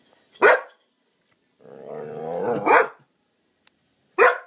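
Irish setter giving alarm barks as a watchdog at something outside: three sharp barks, the second preceded by a low growl that builds up into it.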